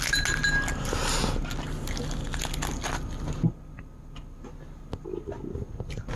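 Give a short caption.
Crispy baked salmon head crackling and crunching as chopsticks tear the skin and pull meat from it.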